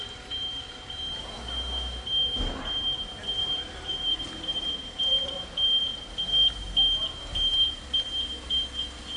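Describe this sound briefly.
Vehicle engine running at idle with a low rumble, over a thin, high, rapidly pulsing tone.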